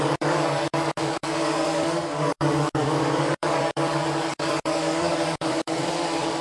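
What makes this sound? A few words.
drone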